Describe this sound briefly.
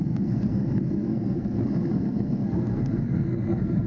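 Cabin noise of a Boeing 747-8I in descent, heard from a window seat: a steady, loud, low drone of its GEnx engines and airflow over the fuselage, unchanging throughout.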